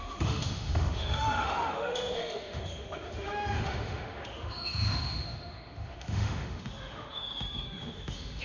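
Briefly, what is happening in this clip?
Volleyball rallies in a gymnasium: repeated sharp hits of the ball on hands and on the hard court, echoing in the hall, with short high shoe squeaks on the floor. Players shout and call out during the play several times.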